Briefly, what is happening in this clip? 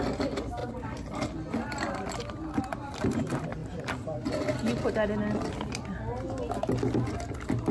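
Voices talking in a restaurant.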